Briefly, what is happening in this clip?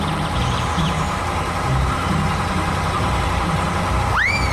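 Heavy engine idling with a steady, uneven low rumble, matching the toy loader pushing sand.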